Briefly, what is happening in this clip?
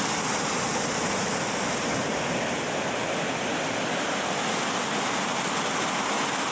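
Sea surf breaking and washing against a rocky shore.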